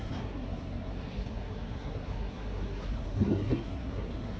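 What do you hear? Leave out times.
A steady low mechanical rumble.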